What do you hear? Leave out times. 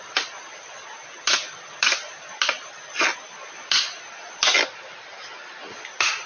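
Machete chopping a small green wooden pole: a string of sharp, irregular blows, some coming in quick runs of two or three.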